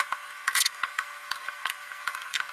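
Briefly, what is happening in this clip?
A knife slicing through blocks of cold butter and knocking down onto a plastic cutting board.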